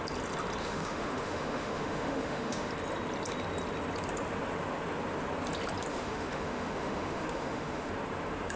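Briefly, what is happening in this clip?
Jamun sharbat being poured into glass tumblers.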